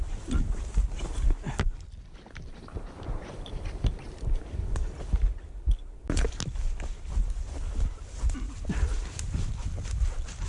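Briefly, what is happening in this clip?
Footsteps and brushing through dry grass, twigs and fallen leaves while walking, in irregular crunches and rustles, over a steady low rumble of wind and handling on the microphone.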